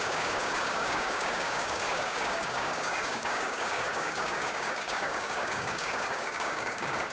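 Church congregation applauding the end of the sermon: loud, dense, steady clapping that eases slightly near the end.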